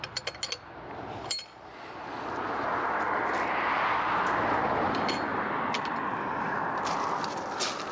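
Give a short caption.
A few sharp crunches of footsteps on gravel.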